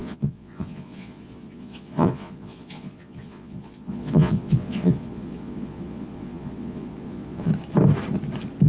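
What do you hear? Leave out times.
Scattered knocks and clinks of a metal potato masher and a silicone spatula against a glass mixing bowl as sweet potato dough is mashed and mixed.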